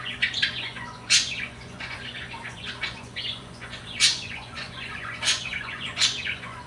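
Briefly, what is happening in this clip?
Small birds chirping.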